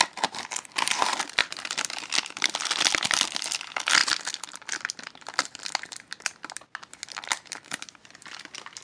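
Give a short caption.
A crinkly plastic blind-bag wrapper being crumpled and torn open by hand.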